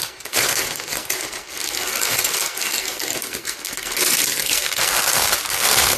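Small plastic bags of diamond painting drills crinkling as they are handled and put away, louder from about four seconds in.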